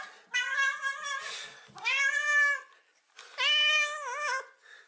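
Black-and-white domestic cat meowing: three long meows in a row, the last one wavering in pitch near its end.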